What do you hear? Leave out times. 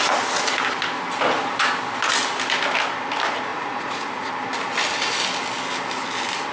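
Wallpaper being handled and rubbed flat by hand onto a wall.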